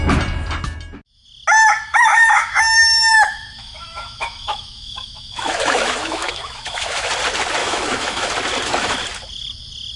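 An engine-like running noise cuts off, then a rooster crows and hens cluck for about two seconds. A few seconds later a rushing noise runs for about four seconds over steady high-pitched tones.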